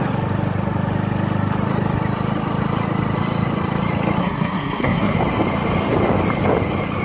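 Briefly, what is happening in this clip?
Motorcycle engine running steadily while riding along a bumpy dirt track.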